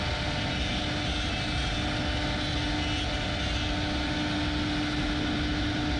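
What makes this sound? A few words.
CNC router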